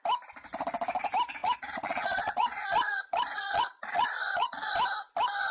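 Recorded rail calls played as a bird-trapping lure: a short, sharp call repeats about two to three times a second, and from about half a second in a second bird's harsh, rapid chattering overlaps it until near the end.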